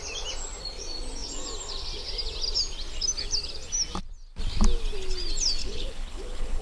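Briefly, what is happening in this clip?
Dawn chorus of many songbirds singing and chirping over one another, with lower wavering calls underneath.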